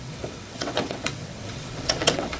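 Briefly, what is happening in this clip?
Irregular light clicks and ticks of an oval head key, turned by a hand hex driver, working an oval head screw out of the plastic rear panel of a Jura ENA espresso machine.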